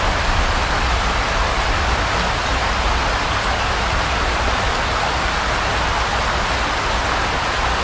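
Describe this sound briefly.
Steady rain hissing.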